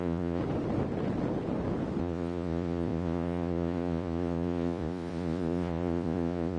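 Steady wind buffeting the microphone over the rush of heavy surf breaking.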